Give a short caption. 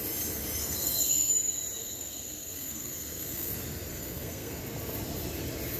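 Double-stack intermodal container train rolling past: a steady rumble of wheels on the rails.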